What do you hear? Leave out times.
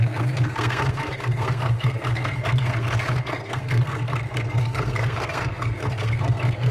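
Cement mixer running steadily as a makeshift washing machine, its drum turning with a constant low hum. Water and clothes slosh and churn inside the drum.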